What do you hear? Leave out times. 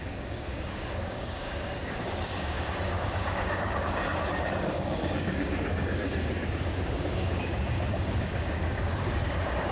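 Double-stack intermodal freight train's container-laden well cars rolling steadily past: a continuous rumble of steel wheels on the rails.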